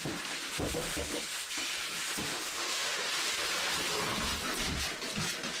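Handling noise as a large flat-screen TV is lifted out of its shipping box by its styrofoam end pieces: styrofoam and cardboard rubbing and scraping, with a few dull knocks, the first about a second in and more near the end.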